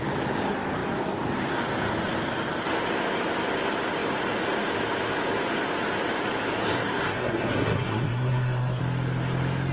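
Busy street traffic with people talking over it. About seven and a half seconds in, a steady low engine hum starts up and holds, as from a motorcycle or scooter idling close by.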